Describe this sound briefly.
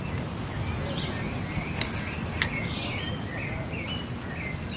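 Birds chirping and singing over steady outdoor background noise.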